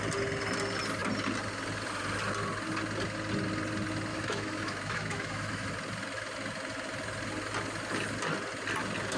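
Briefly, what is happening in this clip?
JCB 3DX backhoe loader's diesel engine running steadily while the backhoe arm digs, with scattered short knocks as the bucket works the soil.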